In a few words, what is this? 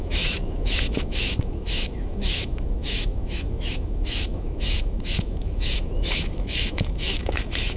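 animal calls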